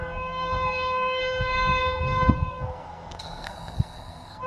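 WAP-7 electric locomotive's air horn blowing as the train approaches at speed: one long steady blast of about three seconds, a brief higher tone, then the horn again near the end. Low rumbling sits underneath.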